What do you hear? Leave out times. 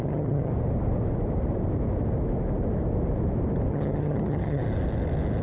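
Motorcycle cruising at steady highway speed. Loud, constant wind rush on the bike-mounted camera's microphone all but covers the engine's low, even drone.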